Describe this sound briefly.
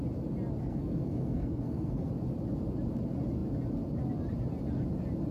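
Steady cabin noise of a Boeing 737 airliner in flight, heard from a window seat over the wing: an even, low rumble of the jet engines and rushing air, with a low hum underneath.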